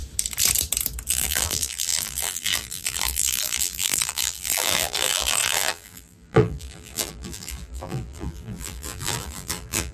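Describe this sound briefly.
Clear plastic shrink wrap being peeled and torn off small plastic slime tubs.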